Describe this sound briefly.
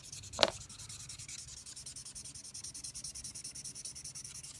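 Felt-tip colorless blender marker (Winsor & Newton Pigment Marker) scrubbing back and forth over thin marker paper in quick short strokes, blending laid-down colour.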